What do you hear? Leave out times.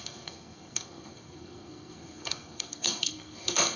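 Sparse, light clicks and taps of hands handling yarn and a small pair of scissors while the crochet yarn tail is cut off.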